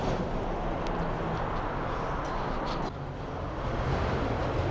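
Steady roar of passing motorway traffic, easing a little about three seconds in.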